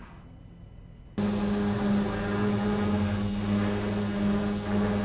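Large gantry CNC router running: a loud, steady machine hum with a strong low tone over a hiss. It cuts in abruptly about one and a half seconds in.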